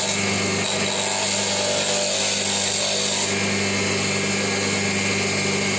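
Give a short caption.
A couple of knocks.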